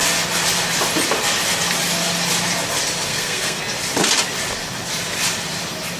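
Shopping trolley rolling and rattling over a supermarket floor, with a couple of sharper clacks about a half and three and a half seconds in, over a steady low hum.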